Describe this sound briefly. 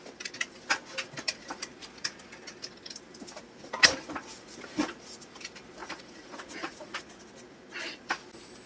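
Scattered clicks, taps and clanks of metal parts being handled as an industrial sewing machine clutch motor is taken apart, its pressure-plate housing coming off to expose the cork clutch.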